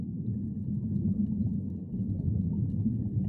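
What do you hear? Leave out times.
Muffled underwater sound heard through a camera housing on a scuba dive: a low rumble of water and divers' exhaled bubbles that swells and fades several times.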